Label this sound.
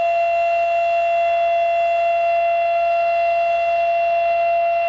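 civil defense siren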